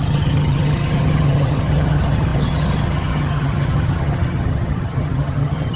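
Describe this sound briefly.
Riding a motor scooter through town traffic: a steady low rumble of the bike's engine and the road, with motorbikes and tuk-tuks passing close by.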